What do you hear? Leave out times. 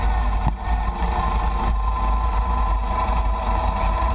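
Chang Jiang 750 side-valve flat-twin engine running steadily as the motorcycle rides at low speed over a dirt track.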